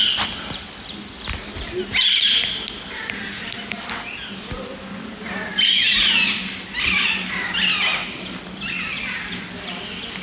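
Birds chirping in short, repeated calls, over a faint steady low hum, with a few sharp clicks.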